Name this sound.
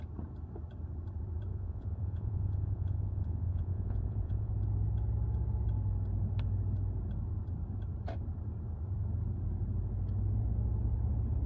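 car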